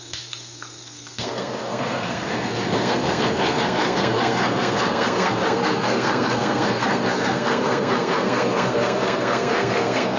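Handheld gas torch flame burning with a steady rushing hiss, starting about a second in, as it is passed over wet acrylic paint to pop air bubbles.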